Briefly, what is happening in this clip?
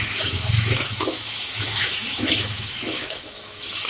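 Chopped vegetables sautéing in hot oil in a metal karai with ground pennywort and ginger paste: a steady sizzle, with a metal spatula scraping and clanking against the pan several times.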